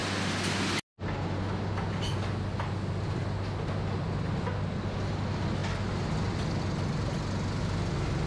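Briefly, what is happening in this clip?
Sodi RX-8 rental kart's 270cc single-cylinder four-stroke engine running on track.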